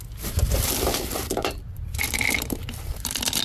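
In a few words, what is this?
plastic sack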